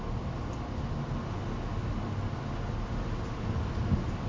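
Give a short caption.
Wind buffeting the microphone outdoors, a steady low rumble.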